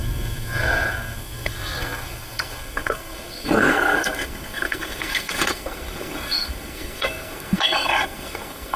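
Scattered clinks of steel plates, bowls and serving spoons as food is dished out, with a few short murmured voices and a bird's short high chirps repeating now and then.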